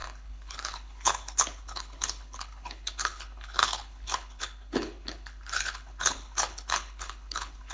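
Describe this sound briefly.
Close-miked chewing and biting through small whole crabs, the shells cracking in a rapid, uneven run of sharp crunches.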